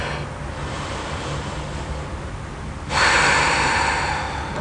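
A woman's long, audible breath out, starting sharply about three seconds in and fading away over a second and a half, as she rests on her back after coming down from a deep backbend.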